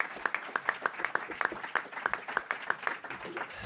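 Scattered applause from a seated audience, the separate claps distinct, dying away near the end.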